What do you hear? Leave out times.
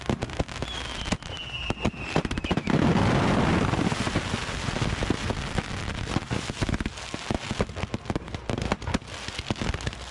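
Consumer fireworks going off in rapid succession: a steady stream of sharp bangs and crackles over a hiss of fountains.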